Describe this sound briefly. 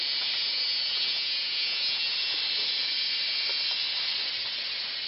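Steady high-pitched hiss of a tropical forest insect chorus.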